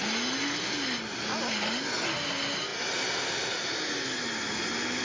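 Vitamix high-powered blender switching on just after the start and running hard, puréeing kabocha squash soup; its motor pitch rises as it spins up, then wavers as the load shifts.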